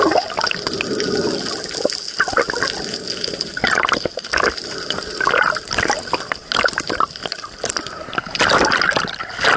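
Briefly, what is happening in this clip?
Water sloshing and gurgling around an underwater camera held just below the surface, in uneven swells with small splashes and bubbles.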